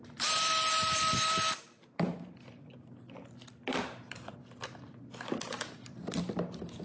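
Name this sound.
cordless drill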